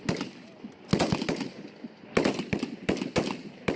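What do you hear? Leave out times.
Rifles firing single shots.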